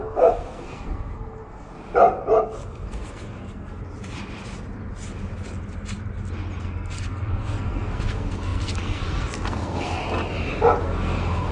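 A dog barking in short bursts: three barks at the start, two more about two seconds in, and a single bark near the end, over a steady low rumble.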